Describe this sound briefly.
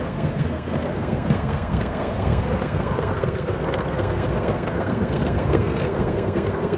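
Wheels of a 7mm-scale (O gauge) model freight train rolling along the track, a steady rumble with frequent light clicks from the rail joints, picked up by a camera riding on one of the wagons.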